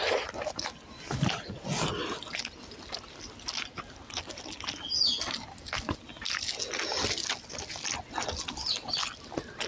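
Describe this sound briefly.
Close-up chewing of a mouthful of rice and egg curry, with wet mouth clicks and smacks at irregular moments, while fingers squeeze and mix sticky rice and gravy.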